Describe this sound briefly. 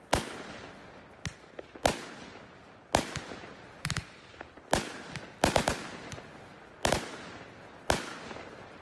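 Fireworks going off in rapid succession.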